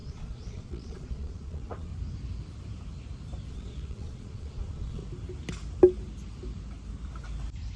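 An aluminium drink can set down on a wooden board, one sharp knock about five and a half seconds in with a short dull ring. A faint lighter tap comes earlier.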